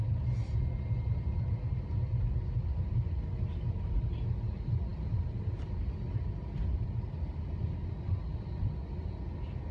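Cabin noise inside an Airbus A321-200 rolling on the ground after landing: a steady low rumble, with a faint thin high tone over it.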